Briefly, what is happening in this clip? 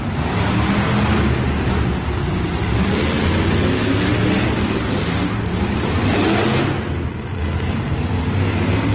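Several monster truck engines running loud with a steady deep rumble.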